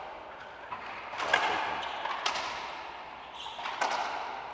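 A racquetball being bounced hard on the hardwood court floor several times, about a second apart, before a serve. Each bounce echoes around the enclosed court.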